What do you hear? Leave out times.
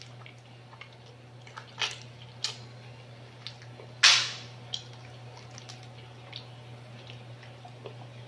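Eating a cooked mud crab by hand: scattered cracks and clicks as the shell is pulled apart, with chewing.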